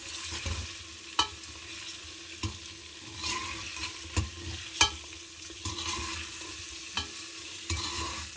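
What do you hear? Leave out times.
Mutton frying in ghee in a metal pot, sizzling as a ladle stirs and scrapes it, with sharp knocks of the ladle against the pot.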